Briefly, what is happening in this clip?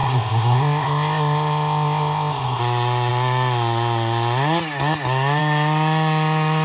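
Large Husqvarna two-stroke chainsaw cutting through a thick trembesi trunk under load, its engine note wavering steadily.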